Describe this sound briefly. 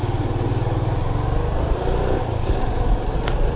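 Motorcycle engine running with road and wind noise as the bike pulls away.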